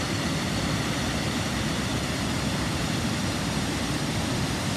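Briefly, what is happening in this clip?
Water pouring over a river weir: a steady, low, rushing noise of falling water.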